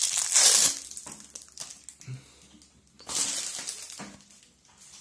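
Clear plastic wrapping film crinkling and tearing as it is pulled off a ballpoint pen by hand, in two bursts: one at the start and one past the middle, with a few small clicks between.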